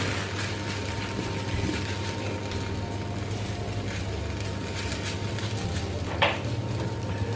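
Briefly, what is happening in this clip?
Wooden spatula scraping and spreading mashed potato and salt cod in a ceramic baking dish, a soft continuous scraping.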